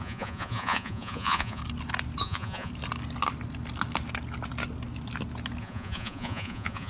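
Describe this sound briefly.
German Shepherd chewing a raw chicken leg.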